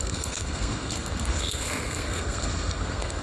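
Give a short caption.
Baitcasting rod and reel handled for a cast.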